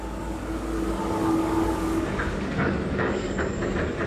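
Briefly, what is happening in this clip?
Diesel engines of M3 amphibious rig vehicles running under load, with steady engine tones and several abrupt changes in sound.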